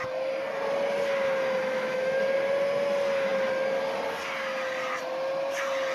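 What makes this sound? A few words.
vacuum cleaner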